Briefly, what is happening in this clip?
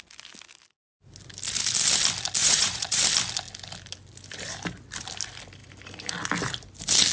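Slime squeezed, pressed and kneaded by hand: dense crackling and clicking.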